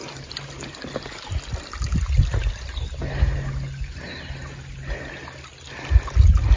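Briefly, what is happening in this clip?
Footsteps on a wooden plank boardwalk and leaf litter, with a faint trickle of water from a small muddy stream below.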